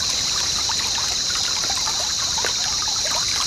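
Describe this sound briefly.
Cicadas buzzing steadily, a high-pitched hiss-like drone that does not change, with scattered small clicks and rustles.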